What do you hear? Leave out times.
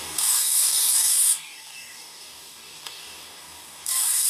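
Chainsaw sharpener's abrasive wheel grinding the teeth of a sawmill bandsaw blade on a homemade automatic sharpener.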